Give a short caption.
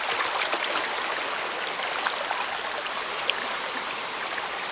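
Shallow Atlantic surf washing over sand and around bare feet wading in it: a steady rush of water with frequent small splashes and crackles of foam.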